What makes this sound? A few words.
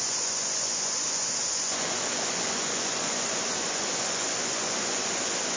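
stream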